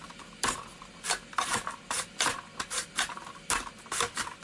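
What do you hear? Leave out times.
Potato slices being pushed through the dicing grid of a push-down mandoline vegetable chopper.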